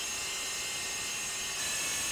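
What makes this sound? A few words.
circular saw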